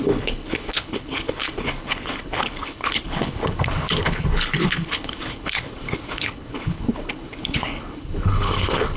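Close-miked eating sounds: wet chewing and smacking of a mouthful of dumpling, with many short sharp clicks. Near the end come two longer slurps of soup broth from a spoon.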